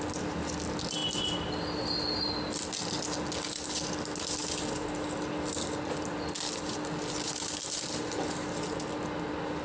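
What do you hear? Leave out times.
Crisp fried papdi (flour wafers) crackling and snapping as they are broken up by hand and dropped onto a bowl of chaat, in irregular clusters of crackles, with a faint steady hum underneath.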